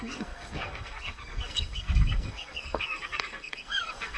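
Several gulls calling over and over in short, arched yelps, the noise of birds disturbed over their nests. Low gusts of wind rumble on the microphone around the middle.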